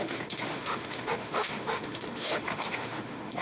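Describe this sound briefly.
Pit bull–mastiff mix dog panting as it plays at a pair of rollerblades.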